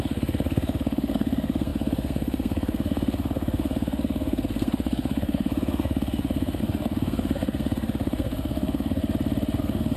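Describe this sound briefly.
Off-road dirt bike engine running steadily at low revs while riding a trail, with an even, fast firing pulse and no big revs.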